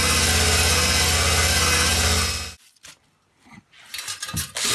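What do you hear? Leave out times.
Cordless drill spinning a wire brush against the metal front mudguard of a vintage Motobécane motorcycle, stripping old paint and rust back to bare metal.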